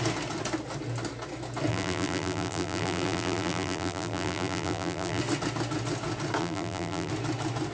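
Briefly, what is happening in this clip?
Electric domestic sewing machine stitching a seam through fabric.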